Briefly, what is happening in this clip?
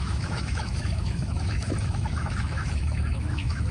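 Steady low rumble with faint background noise outdoors, unchanging throughout.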